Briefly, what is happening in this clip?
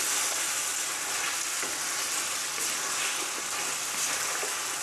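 Mutton pieces and ginger-garlic paste sizzling in hot oil in a karahi, stirred with a wooden spatula. A steady sizzle with a few faint clicks of the spatula against the pan.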